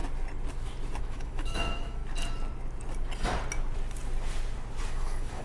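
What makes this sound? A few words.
chopsticks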